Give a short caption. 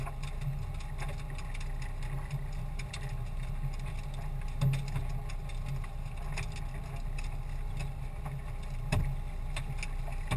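Small open fishing boat at sea: water lapping and slapping at the hull over a steady low rumble. Occasional sharp knocks come through it.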